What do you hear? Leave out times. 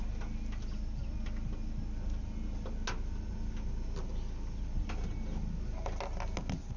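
Clicks and rustles of a rear dash-cam camera's cable and plug being handled against plastic car trim.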